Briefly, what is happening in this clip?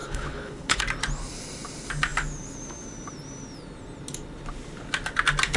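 Computer keyboard typing in short bursts of keystrokes separated by pauses.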